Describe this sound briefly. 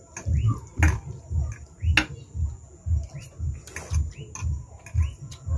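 Mouth sounds of two people eating noodles close to the microphone: wet chewing and lip smacks, short squeaky noodle slurps and clicks of forks.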